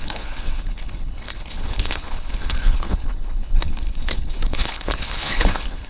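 Kohlrabi being pulled and trimmed by hand: irregular crisp snaps, tearing and rustling of leaf stalks, leaves and roots, with a steady low wind rumble on the microphone.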